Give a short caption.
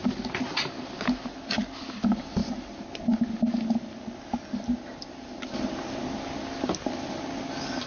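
Young kittens shifting about on towels in their bedding box: soft irregular rustles and small knocks.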